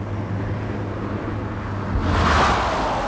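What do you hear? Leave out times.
A car's engine approaches, growing steadily louder.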